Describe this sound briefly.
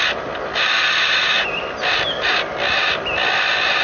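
Birds chirping faintly in a garden.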